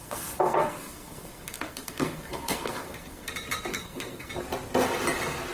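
Kitchenware being handled: a string of metal and ceramic clinks and knocks as a steel milk pitcher and cups are moved, with a loud pair about half a second in and another knock near the end.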